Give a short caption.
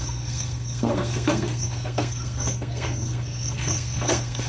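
Crickets chirping in a steady, high pulsing trill over a low steady hum, with a few soft knocks.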